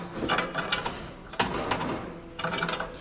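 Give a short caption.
A wrench clicking and clinking against metal in short, irregular bursts as a gas pipe fitting on a unit heater's gas line is tightened.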